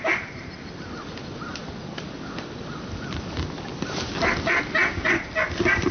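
Mallard-style duck quacks: three loud quacks at the start, then a quick run of about a dozen, around four or five a second, that fades away toward the end.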